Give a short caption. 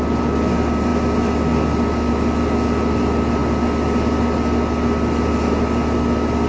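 Steady machine hum with a few fixed tones, unchanging throughout.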